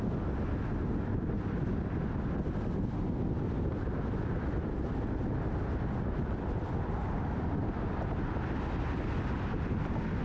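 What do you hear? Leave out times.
Wind buffeting the microphone over a steady low rumble, with no distinct events.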